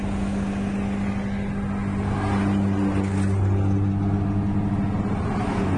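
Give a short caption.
Volkswagen Constellation 19.330 truck's diesel engine running under way, heard inside the cab over road and wind noise.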